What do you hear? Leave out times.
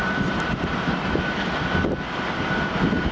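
Freightliner Class 66 diesel locomotive's 12-cylinder two-stroke EMD engine running as it approaches hauling hopper wagons: a steady deep rumble.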